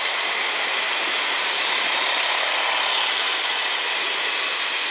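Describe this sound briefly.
KiHa 40-series diesel railcar train running past.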